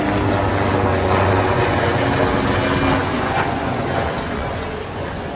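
A loud engine drone of a passing motor, swelling to its loudest about one and a half seconds in and then easing off.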